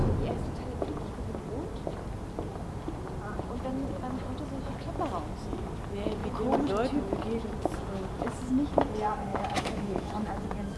Berlin: Vermessungspunkt Friedel- / Pflügerstraße - Klangvermessung Kreuzkölln ::: 19.04.2011 ::: 01:21